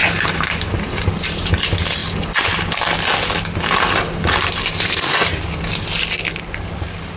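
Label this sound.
plastic wrapper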